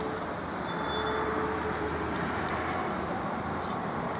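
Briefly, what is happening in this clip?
Steady road traffic noise.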